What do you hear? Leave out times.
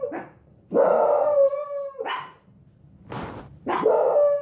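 A dog howling: three long howls, each held on one steady pitch, with a brief rough noise just before the third.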